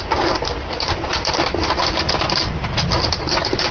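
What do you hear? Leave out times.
Small wooden jigsaw puzzle pieces clicking and clattering against each other and the tabletop as hands sort and slide them around, a dense, irregular run of light clicks.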